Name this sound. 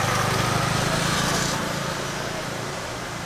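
motor scooter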